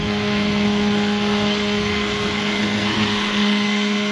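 Roban 600-size Hughes MD500 scale RC helicopter hovering low at its highest head speed, about 1600 rpm. Its rotor and drive give a steady whine over a wash of rotor noise.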